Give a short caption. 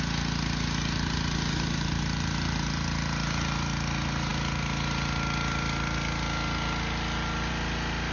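Small gas engine of a pressure washer running steadily, with the high-pressure water jet spraying against the car body.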